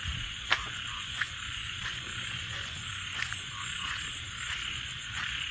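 A chorus of frogs calling at night, a steady trilling with separate short croaks standing out about once a second.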